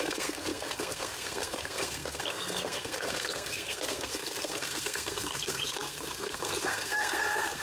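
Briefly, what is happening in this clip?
A crowd of ducklings peeping, over a constant scuffling and scrabbling of their feet and wings against a metal basin.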